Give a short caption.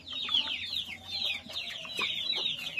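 Young kampung (Indonesian village) chickens peeping: many short, high, falling chirps in a fast, unbroken stream.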